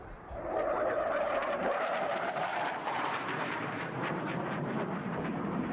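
General Dynamics F-111's twin Pratt & Whitney TF30 afterburning turbofans in a fast pass overhead. The loud jet rush builds about half a second in, carries a rapid crackle through the middle, and fades near the end.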